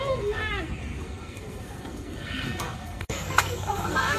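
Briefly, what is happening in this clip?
Voices without clear words, with high sliding vocal sounds like a child's.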